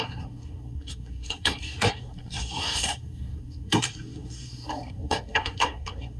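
A stack of plain paper being handled and slid into the rear input tray of an HP DeskJet 3634 printer: light taps and clicks of paper and plastic tray, the sharpest about two seconds in, a brief soft paper rustle around three seconds, and a cluster of small ticks near the end.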